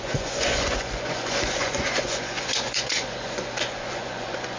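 Handling noise as a cardboard box is lifted off a tabletop: a rustle followed by a run of sharp taps and clicks, the loudest few coming in quick succession about two and a half to three and a half seconds in.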